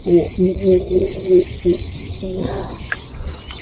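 A low, indistinct male voice murmuring for a couple of seconds, with faint intermittent high-pitched chirring behind it.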